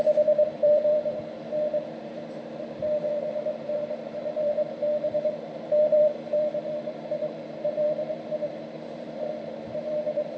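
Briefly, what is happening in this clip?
Morse code (CW) tone from a homebrew SDR transceiver, one steady pitch keyed on and off in dots and dashes over constant radio hiss.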